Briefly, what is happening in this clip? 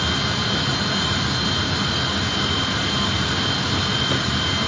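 Steady jet aircraft noise inside a C-17 Globemaster III's cargo hold: an even, wide hiss with two high, steady whining tones over it.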